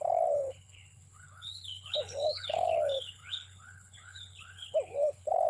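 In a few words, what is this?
dove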